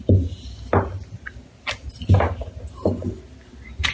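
Wooden rolling pin working dough on a stone rolling board, with about four dull knocks a second or so apart as the pin rolls and lands, and a few lighter clicks.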